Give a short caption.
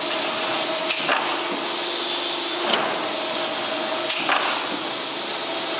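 CNC plate shearing machine with a servo front feeder, repeatedly cutting steel plate.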